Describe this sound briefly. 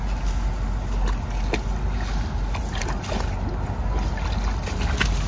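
Light rustles, clicks and wet squelches as a Labrador retriever puppy paws and noses through wet grass and mud, over a steady low rumble.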